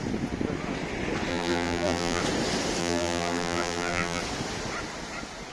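Steady rushing wind noise buffeting the microphone, with faint voices under it.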